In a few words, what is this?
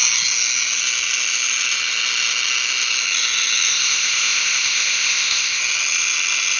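rotary tool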